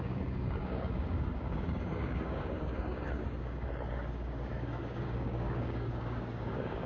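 Firefighting helicopter flying overhead, its rotor and engines running with a steady low beat.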